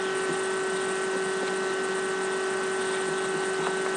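Steady electrical hum with an even hiss underneath, a constant tone that does not change.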